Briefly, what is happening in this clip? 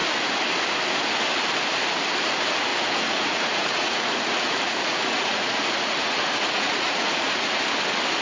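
Steady rushing of churning propeller wash from the S.S. Badger car ferry, slowly fading as the wash settles and the ship pulls away.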